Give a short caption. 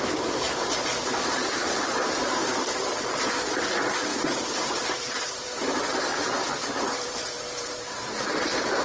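Bissell PowerForce upright vacuum cleaner running steadily while being pushed through a pile of mixed debris on carpet. Its noise surges louder and softer with each stroke.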